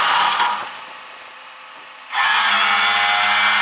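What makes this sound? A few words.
winch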